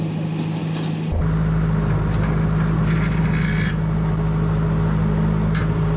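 An engine running steadily at a constant pitch, stepping up louder about a second in, with a few short scraping noises over it.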